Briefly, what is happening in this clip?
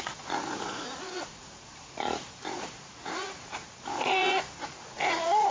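Domestic pigs giving a string of about six short, high-pitched squeals and whines, some wavering in pitch, with a few short breathy snorts between them.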